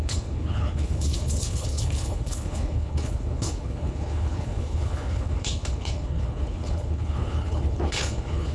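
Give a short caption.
Steady low rumble of a motor yacht underway.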